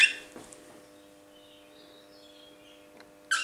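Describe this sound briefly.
Young cockatiels calling.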